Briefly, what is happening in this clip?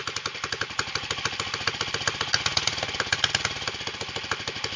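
1944 J.A.P. Model 3 single-cylinder stationary engine turned over by hand in several short cranking bursts.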